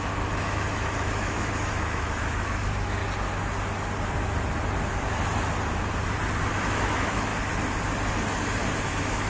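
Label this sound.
road traffic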